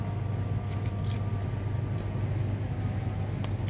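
Steady low hum of room air-conditioning, with a few faint light clicks and taps over it.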